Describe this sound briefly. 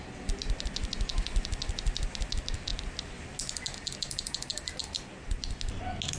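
Loose Gateron Red linear switches pressed rapidly between the fingers, a factory-lubed one beside an unlubed one.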